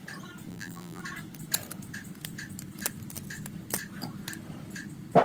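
Light metallic clicks of tweezers working inside an Assa 700 lock cylinder as it is taken apart, the sharpest near the end. Under them, a faint even ticking about twice a second.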